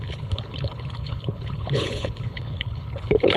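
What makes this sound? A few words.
swimming splashes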